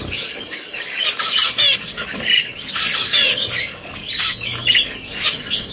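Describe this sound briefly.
Zebra finches giving many short calls while they bathe in shallow water dishes, with the flutter of wings and splashing water mixed in.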